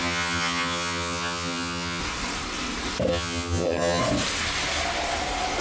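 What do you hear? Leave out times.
Water running steadily.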